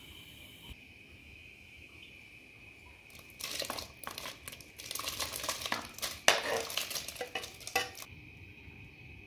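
A knife scraping diced peaches off a metal bowl into a pot of water: a run of clattering scrapes and small plops of fruit pieces from about three and a half seconds in until about eight seconds, with a sharp clink of metal about six and a half seconds in.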